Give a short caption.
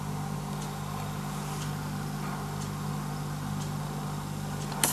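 A steady low hum.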